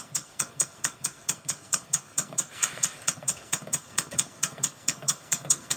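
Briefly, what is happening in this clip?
Rob Roy vertical model steam engine running on compressed air, its exhaust puffing in a sharp, even beat.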